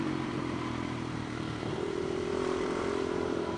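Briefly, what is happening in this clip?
Motorcycle engine running at road speed while riding.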